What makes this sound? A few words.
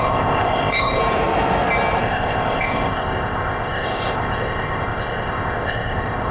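locomotive bell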